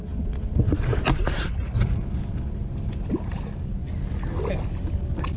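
Water slapping and lapping against a small boat's hull over a steady low rumble. Sharp knocks come at irregular intervals, the strongest about a second in.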